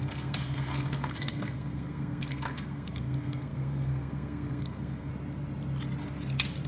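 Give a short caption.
Knife blade cutting into bar soap: scraping strokes and crisp crackling as scored soap breaks off in small cubes and shavings, over a steady low hum.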